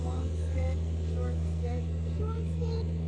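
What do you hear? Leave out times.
John Deere farm tractor with a front loader driving past, its engine running at a steady speed.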